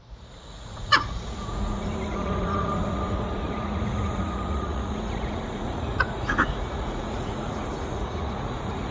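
Outdoor nature ambience with animal calls: a steady background fading in over the first two seconds, a long held call in the middle and two short calls about six seconds in. A sharp click about a second in is the loudest sound.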